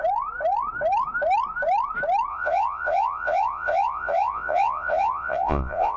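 Police car siren in a fast yelp: a rapid run of rising wails, about three a second, with one brief low drop in pitch near the end.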